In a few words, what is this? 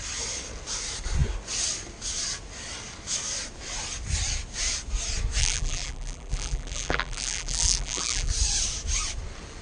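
fishing pole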